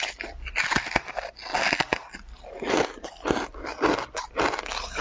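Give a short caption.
Close-miked mouth sounds of biting into and chewing a matcha-powder-dusted dessert: a dense, irregular run of small clicks and crackles.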